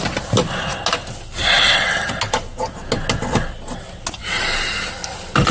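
Handling noise in a car cabin: scattered light clicks and taps, with soft rustling twice, and a cluster of louder knocks near the end.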